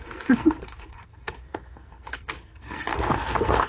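Page of a paper picture book being turned and handled: faint paper rustling and light taps, with a longer rustle about three seconds in.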